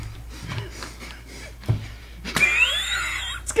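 A woman's high, wavering squeal of held-in laughter, lasting about a second near the end, after a couple of soft knocks on the table.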